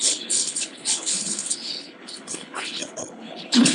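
Scattered light rustles, taps and clicks of someone moving about and handling papers and a book at a lectern.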